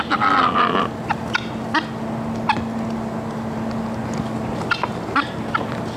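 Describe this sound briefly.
Farmyard poultry calling.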